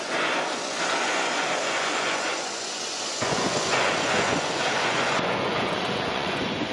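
Steady running noise of a remote-controlled electric rail transfer cart moving along its track. About three seconds in, the sound changes abruptly and becomes fuller and lower.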